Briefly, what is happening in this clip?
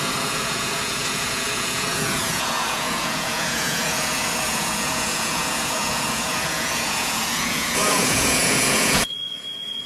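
Oxyacetylene brazing torch hissing steadily as it heats copper refrigerant line joints.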